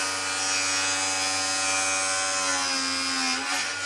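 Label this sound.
power saw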